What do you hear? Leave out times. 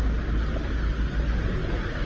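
Steady road-traffic noise from a busy city avenue, with a deep low rumble underneath.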